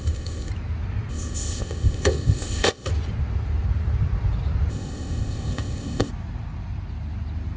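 Plastic flip cover of a Genie wireless garage door keypad snapped open: two sharp clicks about two and two and a half seconds in, the second the louder, and a fainter click later, over a steady low rumble.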